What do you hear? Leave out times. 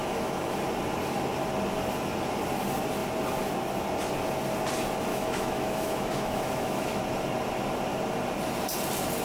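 Kitchen tap running into a sink, with a steady hum underneath.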